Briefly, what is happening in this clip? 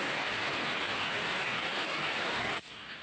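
Compressed air blowing from an air hose nozzle inside a dismounted car tyre.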